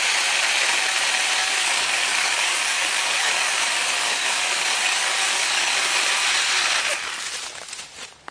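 Small electric chainsaw running and cutting into brush stems, a steady loud motor and chain noise that stops abruptly about seven seconds in. Quieter rustling of cut branches follows near the end.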